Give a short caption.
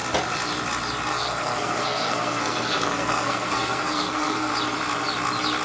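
Small electric desk-fan motor, running with its blades removed.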